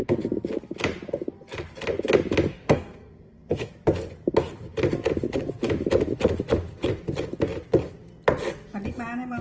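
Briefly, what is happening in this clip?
Kitchen knife chopping red chilies on a wooden cutting board.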